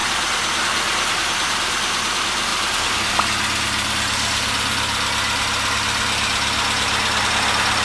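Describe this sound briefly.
Classic Mini's engine idling steadily.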